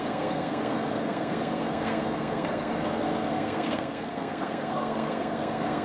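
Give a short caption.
Chairlift machinery running with a steady mechanical hum at the loading station, with a few sharp clicks and knocks from the moving chairs and equipment.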